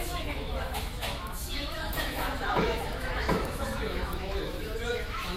瑞芳鴨肉麵, Xinfeng Township - The duck noodle shop
The duck noodle shop, The waiters chatted with each other